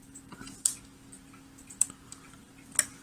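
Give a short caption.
Front-panel switches and selector knobs of a Voltcraft analogue oscilloscope being worked: sharp, irregular clicks, some in quick runs of three or four, over a faint steady hum.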